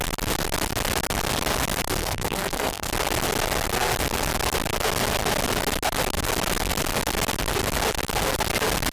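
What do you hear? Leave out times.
Harsh noise wall: a dense, unchanging wall of distorted static at full loudness, from deep rumble up to high hiss, with no rhythm, pitch or breaks.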